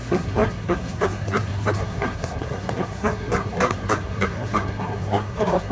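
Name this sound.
duck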